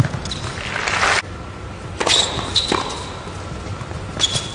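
Tennis ball bouncing on an indoor hard court between points: a few separate sharp bounces, some with a brief high squeak of court shoes, after a short rush of crowd noise about a second in.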